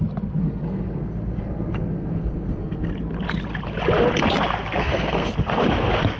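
Boat engine running steadily at a low idle, with water moving against the hull. About three and a half seconds in, a louder stretch of splashing noise with a few sharp knocks lasts a couple of seconds.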